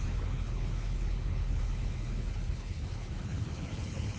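Steady low rumble inside a car driving on a rain-soaked road, from the engine and the tyres on the wet surface, with a brief high tick just at the start.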